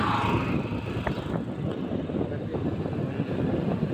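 Motorcycle riding along a road, its engine running under heavy wind buffeting on the microphone, heard as a loud, dense, choppy rumble.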